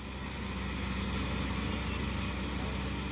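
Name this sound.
tractor engine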